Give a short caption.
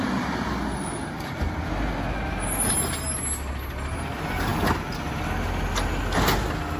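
Natural-gas-powered automated side-loader garbage truck working its lifting arm.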